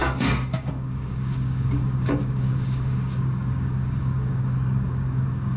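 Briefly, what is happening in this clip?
Dishes being handled at a stainless-steel sink: a ceramic bowl and a metal pot knock and clatter in scattered clinks.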